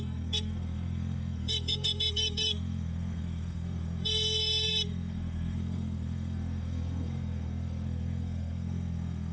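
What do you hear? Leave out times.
A sport motorcycle's engine idling steadily, with a horn honking over it in three goes.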